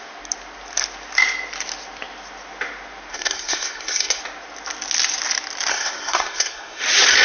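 Handling noises of a driver CD being carried to a desktop computer and fed into its disc drive: scattered clicks and knocks, with a louder noisy burst lasting under a second about seven seconds in and a shorter one near the end.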